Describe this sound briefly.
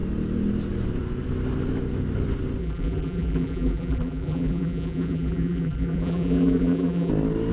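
Motorcycle engine heard from the rider's seat, its pitch repeatedly climbing under acceleration and dropping at gear changes, over steady wind and road noise.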